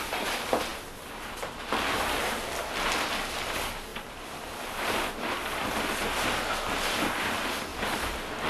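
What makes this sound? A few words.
rustling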